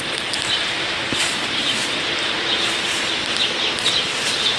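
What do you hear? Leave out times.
Outdoor ambience: a steady low hum with faint high bird chirps repeating throughout, and a few sharp clicks of the phone being handled.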